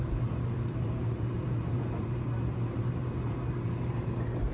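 Steady low electrical hum with a soft even hiss, the sound of a running appliance motor or fan.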